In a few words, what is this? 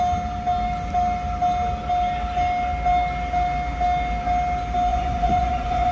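crossing bell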